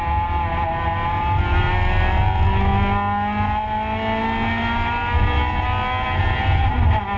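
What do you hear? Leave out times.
Honda Civic race car's engine heard from inside the cabin at full throttle on track.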